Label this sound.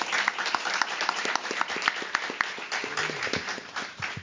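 applause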